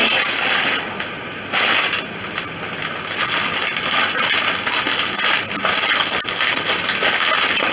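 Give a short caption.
Packaging crinkling and rustling as a wrapped kimono is handled and unwrapped. A few short rustles come first.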